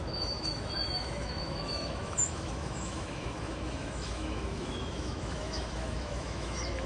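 Outdoor city park ambience: a steady low hum of city traffic, with small birds chirping now and then above it.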